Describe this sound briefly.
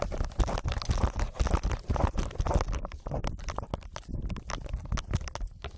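Rumbling, rubbing and knocking of a phone duct-taped to a running dog's collar, jostled by each stride, with thumps of the dog's paws on the ground.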